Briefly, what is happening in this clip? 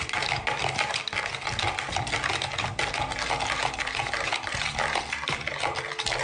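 Metal spoon stirring a liquid yogurt and gelatin mixture in a ceramic bowl: rapid scraping and clinking against the bowl with liquid swishing, to dissolve the sugar.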